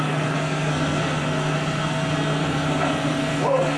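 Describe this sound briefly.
Steady hum of running machinery holding one unchanging pitch.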